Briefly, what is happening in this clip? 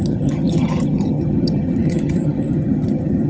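Small engine of a water pump running steadily with a low rumble and a constant hum. A few light clicks and water splashes sound over it.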